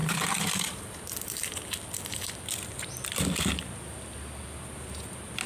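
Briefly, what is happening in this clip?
Hands tearing apart a piece of crispy fried chicken and handling it in a paper-lined cardboard box, in four short noisy bouts.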